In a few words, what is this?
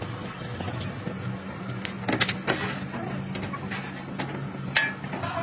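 metal pipe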